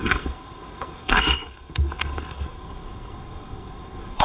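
A single Dragunov SVD sniper rifle shot about a second in. Near the end, a louder sharp clang of a bullet striking a steel plate target, which rings on with several steady tones.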